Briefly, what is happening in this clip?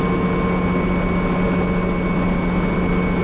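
City bus running at a steady engine speed, heard from inside the passenger cabin: a constant low drone with a steady high whine above it, without changes or stops.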